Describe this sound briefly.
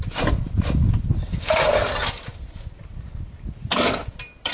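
Small shovel digging and scraping into dry, stony earth, with soil and pebbles tipped into a metal basin.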